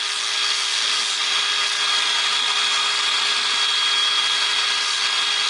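Cordless grinder fitted with a sanding pad running at a steady whine while sanding a chainsaw chain. It is taking off the burred, mushroomed edges left on the drive links when the chain was thrown.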